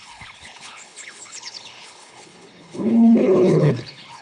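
Male lion roaring: one deep roar about three seconds in, rising then falling in pitch over about a second. It is a call announcing his presence in his territory.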